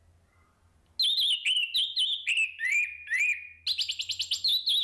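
Orange-headed thrush singing loudly, starting about a second in with a string of quick, sweeping notes. After a short break near the end it goes into a faster run of notes.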